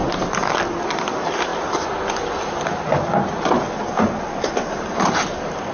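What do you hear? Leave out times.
Knocks, clunks and rustling from handling a patrol car.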